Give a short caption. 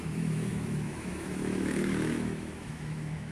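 A motor vehicle passing on the street.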